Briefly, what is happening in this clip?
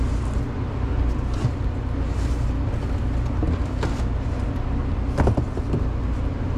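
Steady low hum of kitchen machinery, with scattered clicks, taps and scrapes from pizza boxes being handled and a pizza being slid into a box.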